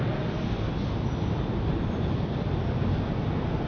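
Elevated subway train running on the steel el structure overhead: a steady noise with a faint high wheel squeal around the middle.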